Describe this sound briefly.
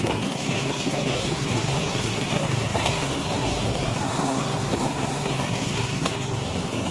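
Water gushing steadily from an irrigation hose onto bare soil, flooding a paddy plot, over a constant low motor hum.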